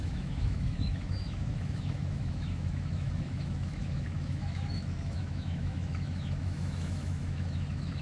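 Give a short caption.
Birds chirping.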